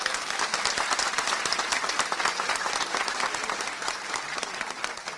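A crowd of people applauding, steady clapping that starts at once and tapers off near the end.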